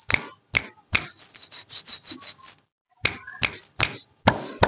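A series of sharp, separate knocks, two or three a second, with a quick run of about ten lighter, higher clicks between them from about a second and a half to nearly three seconds in.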